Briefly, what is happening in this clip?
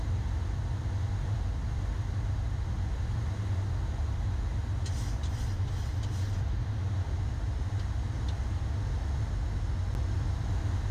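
Steady low rumble of air and engine noise inside a Boeing 737-800 flight deck during the descent on approach.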